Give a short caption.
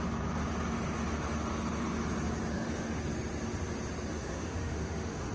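MTU 12V4000 V12 diesel engine of a Kohler 1500 kW generator set running at steady speed under load on a resistive load bank, a deep even hum with a low drone.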